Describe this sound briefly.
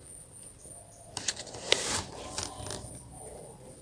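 Small scissors snipping thread, trimming the ends of a thread tassel: a handful of faint, scattered snips.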